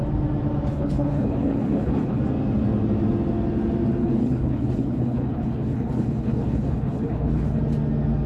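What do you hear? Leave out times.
Engine of a Mercedes-Benz O530 Citaro Facelift city bus running under way, heard from inside the passenger cabin.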